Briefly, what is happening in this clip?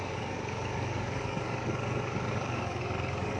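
Vehicle engine running steadily at low speed, its pitch wavering slightly up and down, with a few short knocks and rattles as it bumps along a rutted dirt track.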